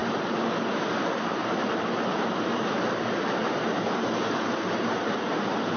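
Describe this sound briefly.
New York City Subway F train pulling out of an underground station: a loud, steady rumble of wheels and motors as the cars pass close by, with a faint high whine stepping up in pitch as the train gathers speed.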